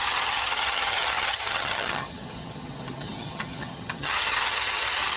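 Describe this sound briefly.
Ryobi hedge trimmer's reciprocating blades buzzing in three runs.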